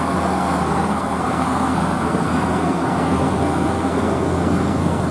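Diesel engine of a heavily loaded truck labouring slowly up a steep climb: a steady, deep engine drone. Motorcycle engines join in near the end.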